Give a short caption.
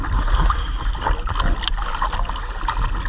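Water sloshing and gurgling close to the microphone, with a steady low rumble underneath and scattered small clicks.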